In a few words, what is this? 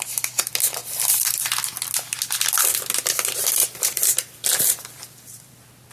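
foil wrapper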